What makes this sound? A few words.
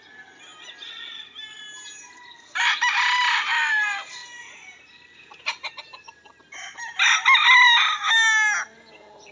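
rooster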